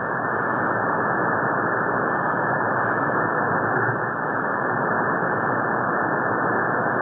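Steady hiss of shortwave static from a software-defined radio receiver in sideband mode, tuned to an empty spot on the 80-metre band with no station in it. There is a short bump about three and a half seconds in, as the frequency readout jumps.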